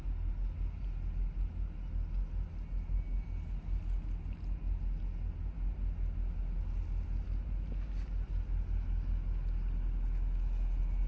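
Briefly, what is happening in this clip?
Steady low rumble of a boat's engine running under way, heard from on board.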